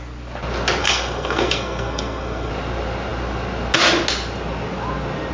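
A couple of light clicks, then a sharp shot about three and a half seconds in with a smaller snap right after: a small gun fired at a fly. A steady hum runs underneath.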